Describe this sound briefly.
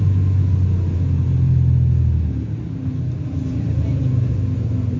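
A single-decker bus's diesel engine running under way, heard from inside the passenger cabin as a steady low drone.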